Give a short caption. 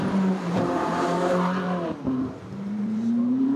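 Ferrari 458 V8 engines accelerating past, the pitch climbing with the revs.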